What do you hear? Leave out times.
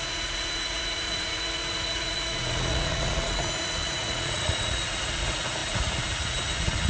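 Cordless drill running.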